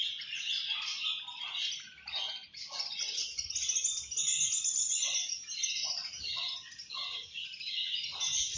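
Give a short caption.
A flock of budgerigars chirping and chattering nonstop while feeding together, with short clicks mixed in among the calls.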